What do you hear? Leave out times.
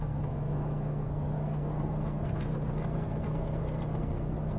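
Honda FourTrax Foreman ATV's single-cylinder four-stroke engine running steadily at trail speed on sandy dirt.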